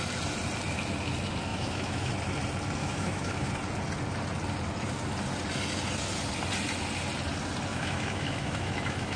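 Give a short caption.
Threadfin fillets sizzling in hot oil in a nonstick frying pan. The sizzle sets in suddenly as the fish goes into the pan and keeps on steadily, swelling louder now and then.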